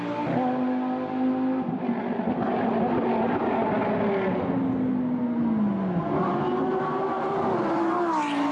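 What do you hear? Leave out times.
Lamborghini Gallardo GT3 race car's 5.2-litre V10 engine.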